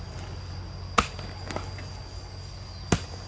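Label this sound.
chopping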